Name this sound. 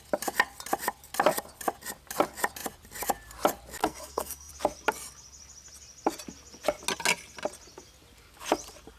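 knife chopping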